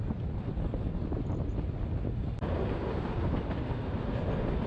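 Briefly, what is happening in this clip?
Puffing Billy's narrow-gauge train running, heard from aboard a carriage: the steady noise of the carriage wheels on the rails.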